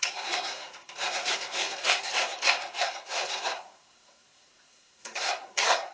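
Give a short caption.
Hacksaw cutting through threaded rod in several runs of quick back-and-forth strokes, with short pauses between the runs.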